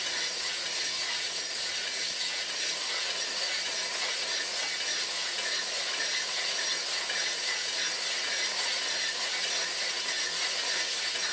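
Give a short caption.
Clicks and knocks as a stone cylinder hone and its drill are handled and set into the bore of a Briggs & Stratton 14.5 HP OHV engine cylinder.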